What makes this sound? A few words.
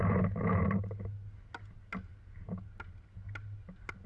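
paintball marker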